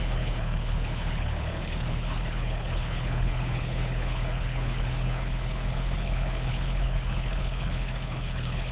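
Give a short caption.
Farm tractor's diesel engine running steadily as it pulls a laser land leveler. It grows fainter as the tractor moves away across the field.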